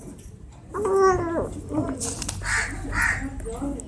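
A baby's short pitched coo about a second in, rising then falling, followed by softer babbling sounds.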